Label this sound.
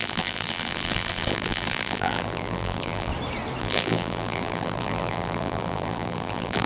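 fishing rod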